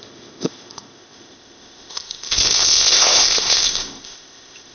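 Foil wrapper of a trading-card pack crinkling and tearing in one short burst about two and a half seconds in, lasting about a second and a half.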